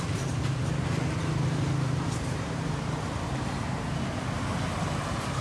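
An engine running steadily at a constant speed, a low drone that swells slightly about one and a half seconds in.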